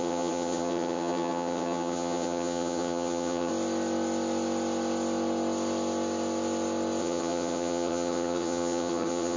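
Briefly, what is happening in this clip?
Paint spray rig running steadily: an unchanging motor hum with a hiss of spraying air, as gold finish is sprayed onto a plaster relief.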